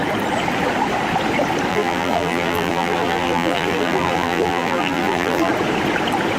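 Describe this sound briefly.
River flowing over rocks: a steady, even rush of water.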